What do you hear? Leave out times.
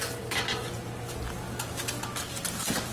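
Snap-off utility knife blade cutting through two overlapping layers of vinyl wallpaper, a string of short scraping clicks.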